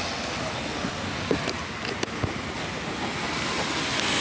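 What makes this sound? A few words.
ATV engine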